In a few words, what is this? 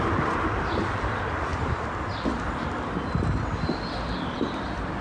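traffic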